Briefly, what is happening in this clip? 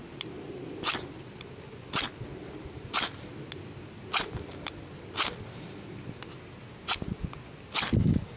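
Ferrocerium rod struck with the spine of a knife, throwing sparks into tinder.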